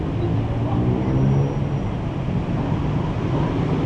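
Diesel locomotive of an approaching passenger train running with a low engine drone, its pitch rising about a second in.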